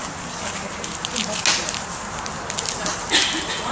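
Handling noise of tools and small objects on a worktable: a few light clicks, one sharp knock about one and a half seconds in, and a brief rustle near the end.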